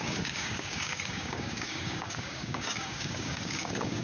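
Concrete-block walls being broken up by hand: scattered sharp knocks of tools striking masonry over a continuous low rumbling background noise.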